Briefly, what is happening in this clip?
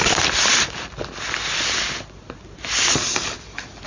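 Packaging being torn open and crinkled by hand, in several bursts with short pauses between.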